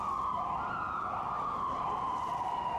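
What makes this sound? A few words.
siren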